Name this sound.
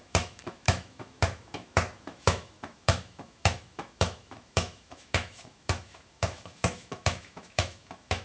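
ball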